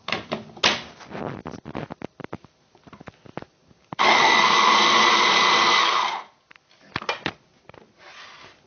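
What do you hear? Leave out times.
Small electric chopper's motor running in two bursts as it chops cabbage coarsely.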